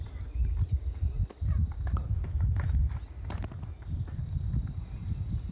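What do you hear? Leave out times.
Wind buffeting a phone microphone in uneven low gusts outdoors, with faint muffled voices in the background.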